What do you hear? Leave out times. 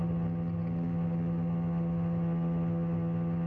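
40 hp Johnson jet outboard running at a steady speed under way.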